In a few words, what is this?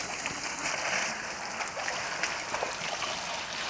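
ambient noise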